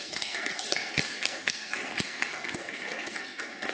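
Audience applauding, a dense patter of many hand claps.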